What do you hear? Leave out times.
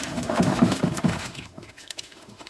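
Water streaming and dripping off a wire-mesh fish trap as it is lifted and shaken out over a plastic bucket.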